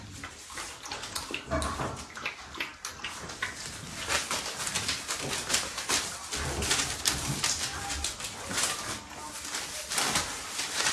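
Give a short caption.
Young puppies moving about and making small dog sounds, with many scratchy clicks and rustles from their movement.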